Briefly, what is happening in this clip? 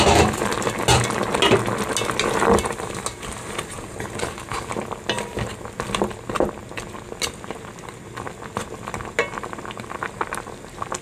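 Coconut milk with shrimp boiling in a pot, a faint steady bubbling.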